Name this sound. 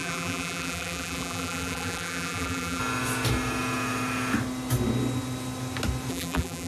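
laptop keyboard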